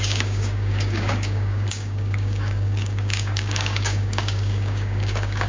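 Cooked crab being broken apart by hand, its shell cracking and legs snapping off in a string of sharp clicks and crackles. A steady low hum runs underneath.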